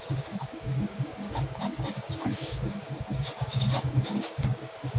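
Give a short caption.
Ballpoint pen scratching on paper in many short, irregular sketching strokes, faint.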